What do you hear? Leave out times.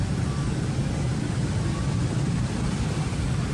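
A steady low drone like a running engine, with a hum that holds for most of the stretch and eases a little later on.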